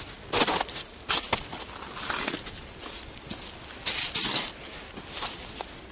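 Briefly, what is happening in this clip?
Footsteps on snow, dry grass and soft soil, coming in irregular clusters of crunching and rustling over a steady background hiss.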